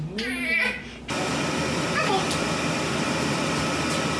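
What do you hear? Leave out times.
A cat meowing.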